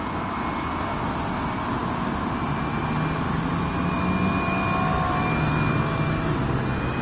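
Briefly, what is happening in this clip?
Small electric RC Spitfire model in flight, its brushless motor and scale four-blade propeller on a 2-cell LiPo giving a thin whine whose pitch slides up and down as it passes and the throttle changes, over a steady rushing background noise.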